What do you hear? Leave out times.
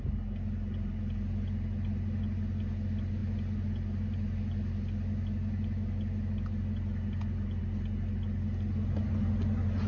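The 2019 Camaro ZL1's supercharged 6.2 L V8 idling steadily, heard from inside the cabin as a low hum.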